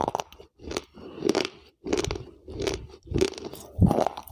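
A person chewing hard, crunchy pieces with a clip-on microphone held right at the mouth: a quick, irregular run of crisp crunches, two or three a second.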